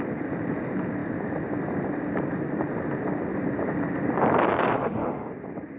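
Wind rushing over a handheld phone's microphone while cycling along a path, with a louder gust about four seconds in.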